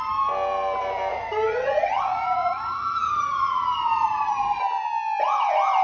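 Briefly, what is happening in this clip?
Several police sirens sounding together from a patrol convoy. Slow wails rise and fall over one another, mixed with a rapid yelping warble.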